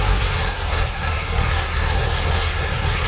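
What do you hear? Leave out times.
Mahindra diesel tractor engine running steadily under load as it pulls a tine cultivator through the soil. Birds chirp throughout.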